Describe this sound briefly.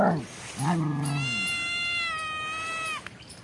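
Spotted tabby cat giving drawn-out warning yowls at a dog.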